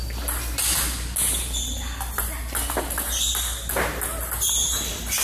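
Table tennis rally: a ping-pong ball clicking back and forth between rubber paddles and the table in quick, irregular strokes, with more ball clicks from other tables mixed in.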